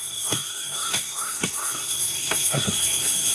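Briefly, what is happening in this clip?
Night chorus of crickets and other insects.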